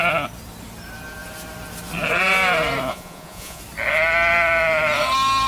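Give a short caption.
Sheep in a flock bleating over and over, about eight quavering calls from several animals, some higher and some lower in pitch, now and then overlapping.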